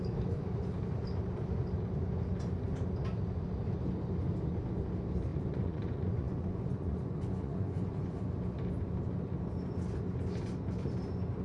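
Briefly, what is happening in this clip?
Diesel railcar running, heard from inside the car: a steady rumble of engine and wheels on rail.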